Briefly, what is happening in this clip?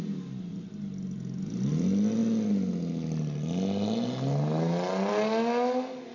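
BMW E30 320i's straight-six engine blipped again and again through a hand-made stainless-steel valved exhaust, the revs rising and falling.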